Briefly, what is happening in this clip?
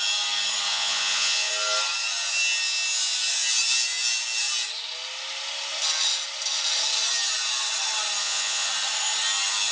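Angle grinder grinding into a steel tube, its pitch sagging and recovering as it bites.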